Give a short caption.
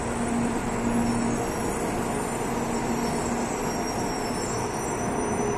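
JR West 700 series 'Rail Star' Shinkansen rolling slowly alongside the platform and coming to a stop: a steady rolling rumble with a faint hum.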